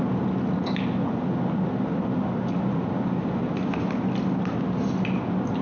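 A person eating instant cup noodles: wet slurping and chewing with scattered short clicks and smacks, over a steady low hum.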